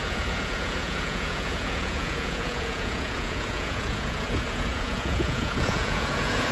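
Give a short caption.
2003 JCB 3CX backhoe loader's four-cylinder diesel engine running as the machine drives past.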